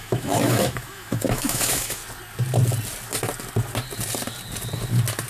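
Trading cards and cardboard packaging being handled on a desk: scattered sharp clicks and taps with brief rustles, over a low background hum.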